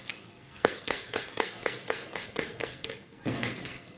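Cucumber-and-lemon toner being applied to the face from a small hand-held bottle: a quick, even run of light taps, about five a second, then a few softer scattered sounds near the end.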